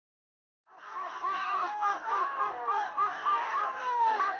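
Silence, then about a second in a crowd of spectators starts shouting rapid, repeated calls over one another as racing pigeons fly in overhead.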